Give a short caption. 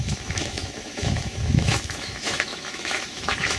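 Footsteps on a crushed-gravel path: a run of crunching steps with low thuds, under a faint steady high-pitched hum.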